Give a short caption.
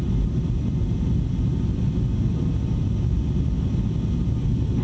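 Airliner cabin noise: a steady low rumble of jet engines and airflow heard from a seat beside the wing, with a faint high whine that comes and goes.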